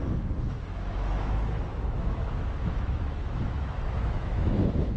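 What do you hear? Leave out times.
Wind rumbling on the microphone over street traffic.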